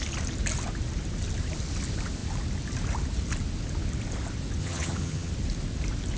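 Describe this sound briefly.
Steady low rumble of wind on the microphone, with a few scattered faint short ticks.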